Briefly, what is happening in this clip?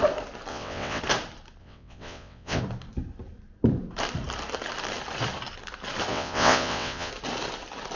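Sealed plastic bags of LEGO bricks crinkling and rustling as they are handled and spread out on a table, with the loose bricks inside rattling and occasional bumps of the cardboard box. It comes in irregular spells with short pauses.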